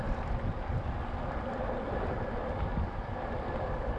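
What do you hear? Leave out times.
Mountain bike rolling over a rough, cracked country lane: steady tyre rumble and rattle, carried strongly through the handlebar-mounted camera, with some wind on the microphone.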